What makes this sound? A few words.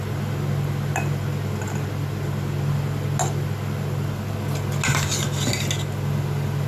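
spoon and pot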